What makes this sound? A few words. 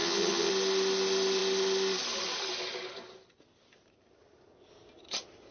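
belt grinder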